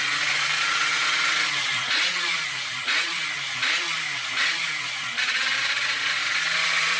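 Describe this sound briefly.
Yamaha RX-King's two-stroke single-cylinder engine being blipped on the throttle over and over.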